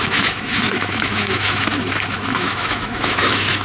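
Light rustling and crinkling with scattered small clicks and taps: papers and things on a table being searched through by hand.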